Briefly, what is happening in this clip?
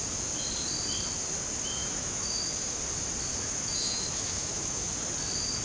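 Summer insect chorus.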